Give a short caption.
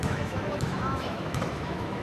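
Basketball being dribbled on a gym floor.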